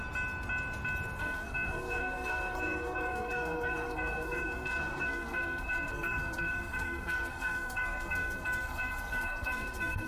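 Railroad crossing warning bell ringing in a fast, even repeat while the crossing gates lower. About two seconds in, a train horn chord joins it from down the line. Two sharp knocks come near the end.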